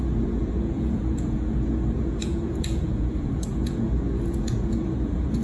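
Small, irregular clicks and ticks of paper being handled and lifted off a glass candle jar, over a steady low background hum.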